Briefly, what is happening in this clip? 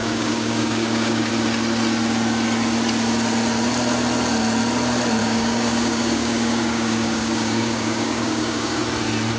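Komatsu PC16 mini excavator's diesel engine running steadily at constant speed while the machine tracks about and pushes snow with a plow. Its note dips and recovers slightly several times as the hydraulics take load.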